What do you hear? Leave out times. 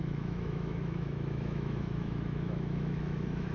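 Motorcycle engine running steadily at cruising speed, heard from on the bike.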